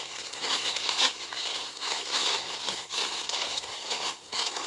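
Clear plastic garment packaging crinkling and rustling as it is handled and opened by hand to take out a folded suit.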